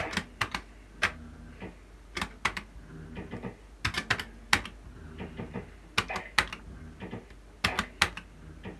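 QPS Yabba Dabba Dough fruit machine being played spin after spin: a cluster of two or three sharp clicks from the start button and the reels stopping, repeating about every two seconds, with faint machine tones between.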